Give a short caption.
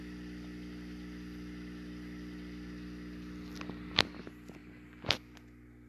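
A steady low electrical hum made of several pitched tones.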